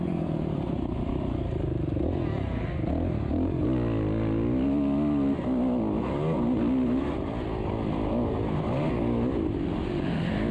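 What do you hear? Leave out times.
Motocross bike engine heard from on board, revving up hard and dropping off again and again as the rider works the throttle and gears around the track.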